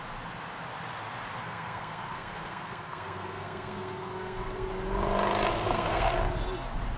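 A group of Renault Mégane R.S. and Clio R.S. hatchbacks driving toward the microphone, their four-cylinder petrol engines a steady hum. The sound swells to its loudest, with a slightly rising engine note, as the nearest car comes close about five and a half seconds in, then falls away.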